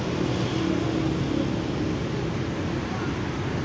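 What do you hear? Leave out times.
Steady low rumble of a tour coach idling at the curb, mixed with street noise and faint voices of people around it.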